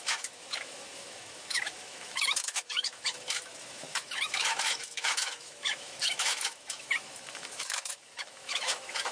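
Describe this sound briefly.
Loose metal car parts being handled and moved about: irregular clinks, clanks and short scrapes of sheet metal and hardware, on and off throughout.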